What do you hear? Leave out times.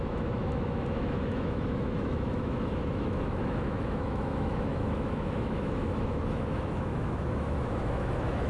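Scania truck's engine and road noise, a loud steady drone held at an even pitch. The truck is coasting down a long steep descent at a held speed of about 50 km/h in a low gear.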